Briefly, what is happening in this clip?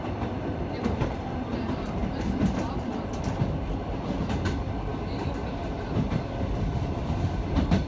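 Inside a carriage of an ET2 electric multiple unit running at speed: a steady loud rumble of wheels on the track, with scattered clicks and knocks as the wheels run over the rails.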